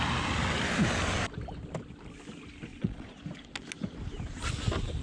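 A steady rush of wind on the microphone with one thump about a second in, then a sudden cut to a quieter stretch of scattered clicks and knocks from a rod and reel being handled in a small boat.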